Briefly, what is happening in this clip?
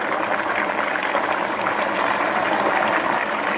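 Mutton karahi bubbling at a steady boil in its pan as its broth is cooked down, with a few faint clicks scattered through it.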